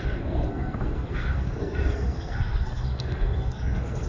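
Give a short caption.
A bird calling over and over in short calls, a dozen or so in irregular runs, over a low steady rumble.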